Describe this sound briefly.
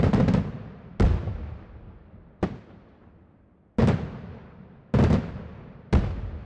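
Daytime fireworks display.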